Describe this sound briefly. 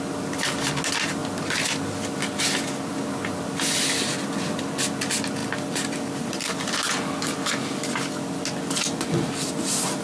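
Origami paper rustling and crinkling in short crisp strokes as a sheet is handled, folded into a triangle and creased flat against a table.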